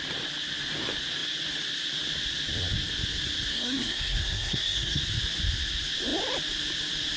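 Insects chirring in a steady, unbroken high drone, with scattered low bumps from about two and a half seconds in and one short rising animal cry about six and a half seconds in.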